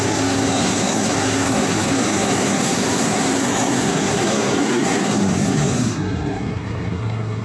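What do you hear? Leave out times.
Wood-Mizer LT40 portable band sawmill running at full speed with its band blade sawing a cherry log.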